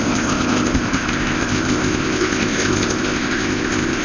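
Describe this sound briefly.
Small electric motor and wheels of a Magic Tracks RC car running steadily along flexible toy track, heard from a camera riding on it as a continuous whirring rattle.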